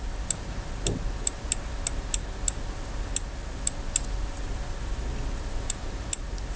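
Light, irregularly spaced clicks of a stylus tapping and stroking on a pen tablet as digits are handwritten, over a faint low hum.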